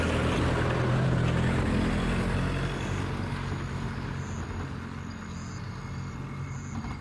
Species of insects and toads yet to be identified and documented for Bioscience Research of the vicinity.
Voices are transparent in distinctive immersive fields.
Human Voices and auto engines can be heard far and near.
Field Recording Gear: Soundman OKM with XLR adapters, ZOOM F4 Field Recorder.
Eastern Region, Ghana, 20 August 2021, 21:30